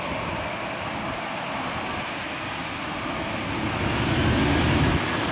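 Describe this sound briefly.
Boeing 737-800's CFM56-7B turbofans spooling up to takeoff thrust.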